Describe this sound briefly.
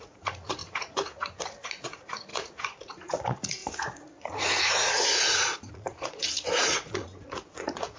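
Close-miked chewing and mouth sounds of a man eating spicy budae bokkeum rice, with many short clicks, broken a few times by longer scraping stretches as a wooden spoon works against a metal bowl.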